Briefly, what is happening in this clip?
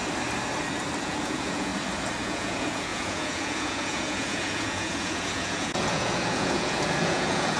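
Model railway locomotive running along its track, its small electric motor whirring and wheels rolling on the rails with a steady noise.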